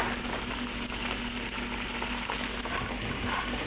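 Panko-breaded shrimp deep-frying in hot oil in a pan: a steady sizzle with faint scattered crackles.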